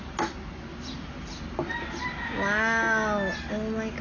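A sharp click about half a second in and a fainter click near two seconds, as the brass wax-seal stamp comes off the hardened wax and is set down. About three seconds in there is a drawn-out call, about a second long, that rises and falls in pitch.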